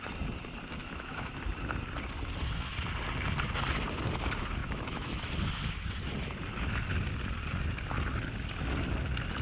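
Wind buffeting the microphone over the tyres of a mountain bike rolling down a dirt-and-grass forest track, with a steady low rumble and small scattered knocks from the bike over the rough ground.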